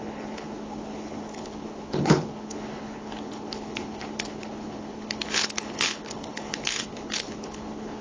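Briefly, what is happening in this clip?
Small steel construction-kit plates and screws clinking and clicking in the hands as a screwdriver is put to a small screw.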